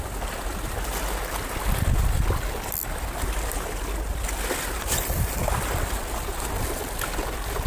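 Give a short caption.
Wind buffeting the microphone over waves lapping against a rock jetty.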